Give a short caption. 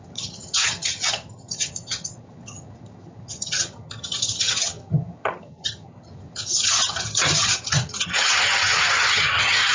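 Foil trading-card pack wrappers crinkling and tearing, with cards being flicked and set down onto stacks, in a string of short crackly rustles.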